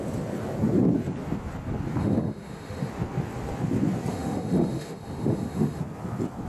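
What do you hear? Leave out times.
Strong gusty wind buffeting the microphone: a low rumble that swells and drops with each gust.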